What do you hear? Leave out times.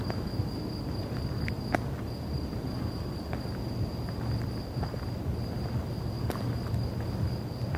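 An insect trilling steadily at a high pitch in the night woods, with a few short breaks, over a low background rumble.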